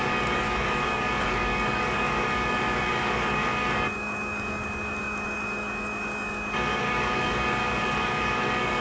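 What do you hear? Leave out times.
Simulated CNC lathe sound from the Swansoft CNC simulator: a steady spindle hum with a machining noise over it during the G71 turning cycle.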